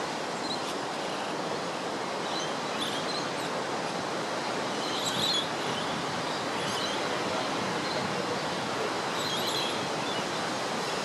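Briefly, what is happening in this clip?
Ocean surf breaking on a sandy beach: a steady rushing wash.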